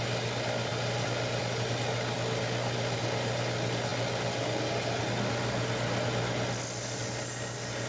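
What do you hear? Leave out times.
Delta bench belt sander running, with a wooden comfort-bird blank pressed against the moving belt to round it off. The rasp of wood on the abrasive grows louder at times over the steady motor noise.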